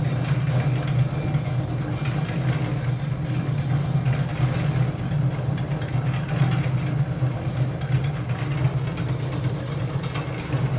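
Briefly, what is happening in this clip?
Portable concrete mixer's motor running steadily, turning the drum as the mix is churned, with an even low hum.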